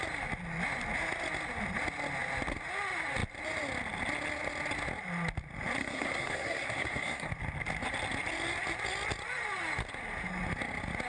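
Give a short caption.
Small nitro engine of a 1/8-scale Intech BR-5 RC buggy, heard on board, revving up and down over and over as it laps a dirt track.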